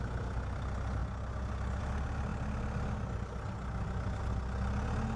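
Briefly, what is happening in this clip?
Ford New Holland 675E backhoe loader's diesel engine running under load as it drives on gravel.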